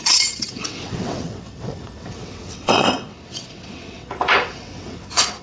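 Four sharp metallic clanks of a hammer and the removed exhaust up pipe being handled and set down against metal. One clank, midway through, rings briefly.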